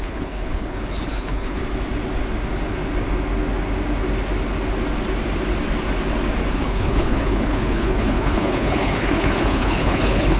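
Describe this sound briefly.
V/Line N class diesel-electric locomotive, with an EMD 12-645 two-stroke V12, running as it hauls a passenger train in, along with the rumble of the train on the rails.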